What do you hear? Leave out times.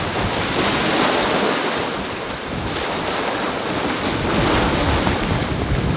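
Rough sea and the churning wake of a sailboat under sail, a steady wash of breaking water with wind buffeting the microphone. The rush swells louder a couple of times as waves break near the stern.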